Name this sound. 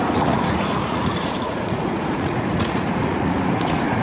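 bicycle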